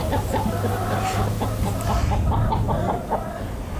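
A flock of hens clucking, with short calls from several birds overlapping throughout.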